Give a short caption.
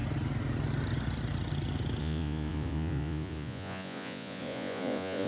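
Motorbike engine running while riding along a road.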